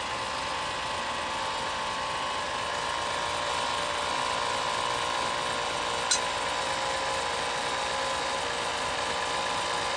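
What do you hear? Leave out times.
Hino Profia truck's diesel engine idling steadily, with a steady whine over it and a few sharp clicks.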